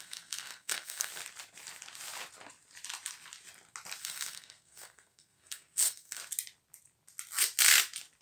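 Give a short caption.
Brown kraft wrapping paper crinkling and rustling as it is folded and creased around a parcel by hand.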